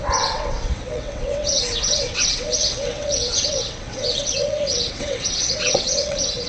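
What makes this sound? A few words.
birds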